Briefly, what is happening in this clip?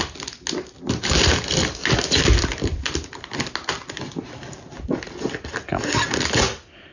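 Scissors cutting along the taped seam of a plastic-wrapped cardboard box, the packing tape and plastic wrap crinkling and tearing.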